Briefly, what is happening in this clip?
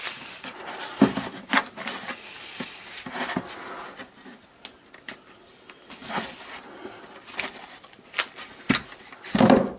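Handling sounds from a silicone lure mold and a metal mold-box frame on a work surface: rubbing, taps and a few sharp knocks.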